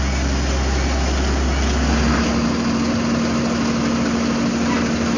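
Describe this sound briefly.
Diesel engines of asphalt-paving machines running steadily. First a CAT tandem roller.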